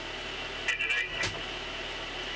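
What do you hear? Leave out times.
Fire apparatus engine idling steadily, heard from inside the cab.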